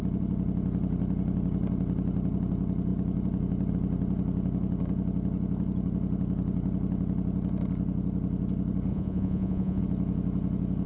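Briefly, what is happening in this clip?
2006 Honda VFR800 Interceptor's V4 engine running through a Two Brothers Racing exhaust, holding a steady, even note with no revving.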